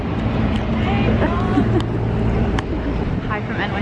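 City street traffic: a steady low engine rumble from passing vehicles and buses, with indistinct chatter of passers-by and a few brief clicks.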